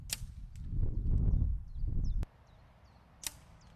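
Two air rifle shots about three seconds apart, each a short sharp crack. Between them comes a loud low rumble lasting about a second and a half that cuts off suddenly.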